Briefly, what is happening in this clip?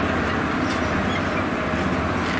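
Steady outdoor background noise with a few faint chirps early on.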